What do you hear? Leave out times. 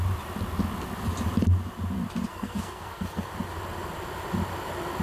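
Soft, irregular low thumps and bumps.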